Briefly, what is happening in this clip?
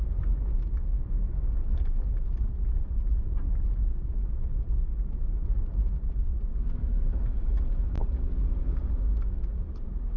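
Mercedes G-Class off-roader driving on a rough dirt track: a steady low engine and drivetrain rumble with scattered clicks and knocks from the bumps.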